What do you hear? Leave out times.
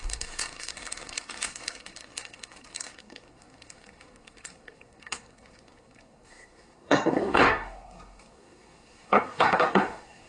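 Kitchen handling sounds around a white ceramic ramekin.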